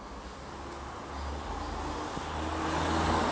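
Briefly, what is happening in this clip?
A vehicle passing by.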